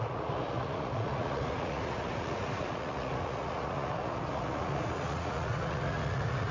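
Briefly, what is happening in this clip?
Boeing 737-800's twin CFM56 jet engines at takeoff power during the takeoff roll. A loud, steady rumble.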